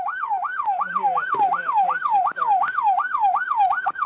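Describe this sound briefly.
Police car siren: a falling wail.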